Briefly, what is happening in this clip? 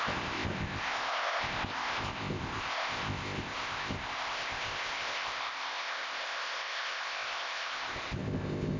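Strong wind blowing across the camcorder's microphone: a loud, continuous rushing that rises and falls in gusts.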